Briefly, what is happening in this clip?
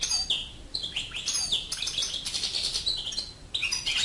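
A newly caught wild European goldfinch singing in its cage.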